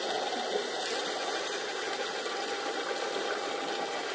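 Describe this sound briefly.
Steady underwater noise as picked up by a camera in its underwater housing.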